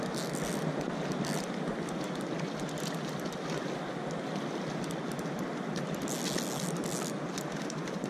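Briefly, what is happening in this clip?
Steady rush of river water running over a rocky riffle.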